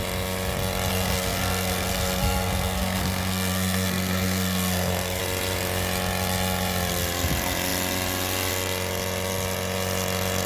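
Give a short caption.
Four-stroke engine of a converted Thunder Tiger Raptor RC helicopter running steadily as the helicopter lifts off and hovers low.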